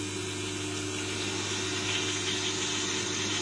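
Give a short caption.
Steady low electrical hum with an even hiss over it, heard through a television's speaker during a gap in a broadcast.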